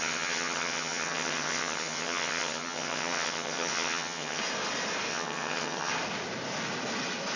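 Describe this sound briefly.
F-35B jet hovering with its engine and lift fan running: a steady jet roar with a thin high whine over it.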